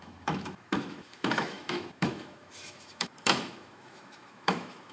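Hard plastic grille parts knocking and clicking, about eight sharp knocks spread over a few seconds, as a tab on the gloss black honeycomb grille's end piece is pushed in and the parts are handled.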